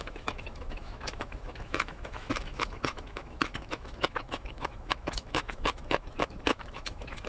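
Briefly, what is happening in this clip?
Close-miked wet chewing and lip smacking of a soft, saucy mince-and-potato dish, a dense run of small sharp clicks, with a wooden spoon now and then scraping a glass bowl.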